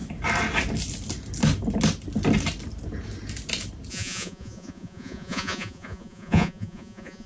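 Crinkling and tearing of the thin plastic wrapper on a Capri-Sun drink pouch's straw as it is pulled open, with the pouch handled, and a few sharp clicks, the loudest about one and a half seconds in and another near the end.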